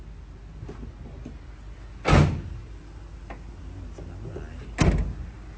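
Rear swing door of a JAC Sunray van: two loud thumps about three seconds apart, the second as the door is shut.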